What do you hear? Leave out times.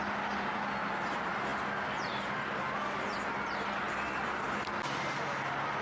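A few faint, short descending chirps from house martins over a steady background of distant traffic noise and low hum.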